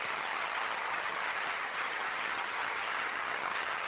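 An auditorium audience applauding steadily, many hands clapping at once.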